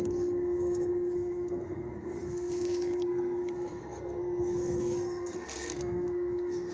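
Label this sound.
machine hum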